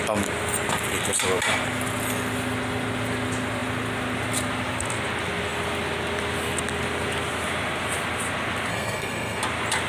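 A couple of sharp metallic clinks, about a second in, from hand tools or parts knocking against the stripped engine, over a steady low workshop hum.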